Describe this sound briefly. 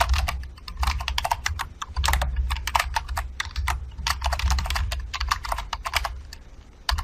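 Typing on a computer keyboard: runs of quick key clicks broken by short pauses, with a dull low thump under the keystrokes.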